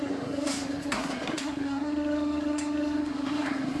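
Steady hum of a fishing boat's engine, with a few sharp knocks and thumps on deck, about a second in and again near the middle, as a landed swordfish is handled.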